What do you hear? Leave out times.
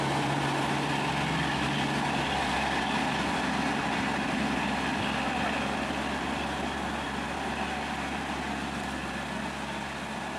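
Passenger coaches of an express train running past at speed close by.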